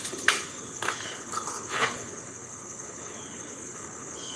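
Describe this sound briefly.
Steady high chirring of insects, with a few light clicks and taps as a tape measure and pencil are handled.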